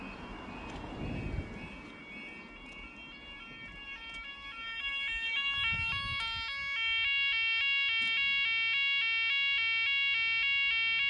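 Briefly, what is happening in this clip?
UK level crossing warning alarm sounding.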